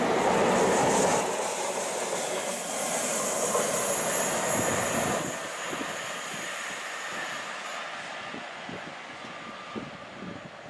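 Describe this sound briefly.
SNCB Class 77 diesel locomotive hauling a train of locomotives past at close range.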